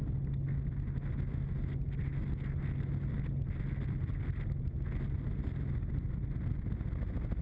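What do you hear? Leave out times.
Robinson R44 helicopter in flight, heard from inside the cabin: a loud, steady engine and rotor drone with a strong low hum.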